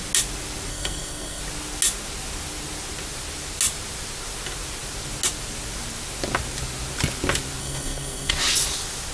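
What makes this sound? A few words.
click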